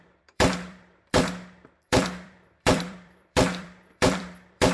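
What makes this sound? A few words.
pistol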